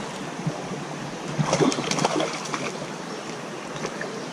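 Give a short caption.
Creek water running steadily.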